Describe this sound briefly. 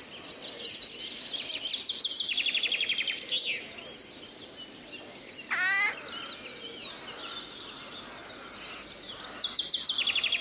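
Several songbirds singing in a forest.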